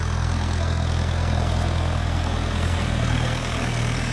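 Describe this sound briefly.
Kubota M6040 tractor's diesel engine running steadily under load while pulling a disc plow through dry, stony soil.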